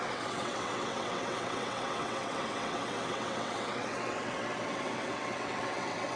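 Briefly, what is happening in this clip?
Gas torch flames burning with a steady rushing hiss while heating a fluxed bandsaw blade joint to flow silver solder.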